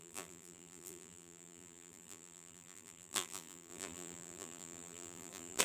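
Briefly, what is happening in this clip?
Plastic snap clips of a Dell Inspiron N4050's palmrest cover clicking loose as its edge is pried up by hand: about ten sharp, separate clicks spread across the stretch.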